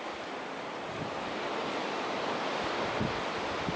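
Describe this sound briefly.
Surf washing on a sandy beach, with wind on the microphone.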